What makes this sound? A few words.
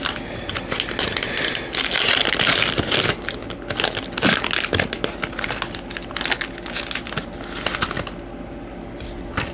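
foil wrapper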